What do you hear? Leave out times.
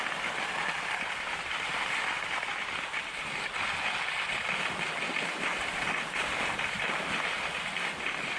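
Skis sliding and scraping over packed, groomed snow, a steady hiss with occasional crackles, with wind buffeting the microphone.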